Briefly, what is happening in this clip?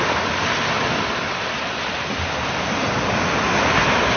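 Small waves breaking and washing up a sandy beach.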